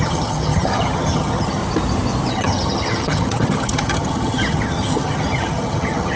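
A few sharp clicks and taps from a carbon fishing pole being handled, bunched between about one and a half and three and a half seconds in. Under them is a quiet outdoor background with faint bird chirps near the end.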